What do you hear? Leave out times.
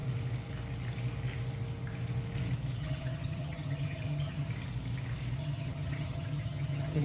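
Breaded chicken pieces deep-frying in hot oil in a pan: a steady sizzle with scattered small crackles, over a constant low hum.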